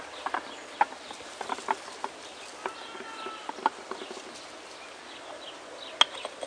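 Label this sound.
cooking pot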